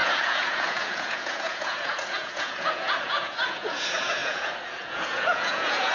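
A church congregation laughing at a joke's punchline: a large crowd's laughter, many voices at once.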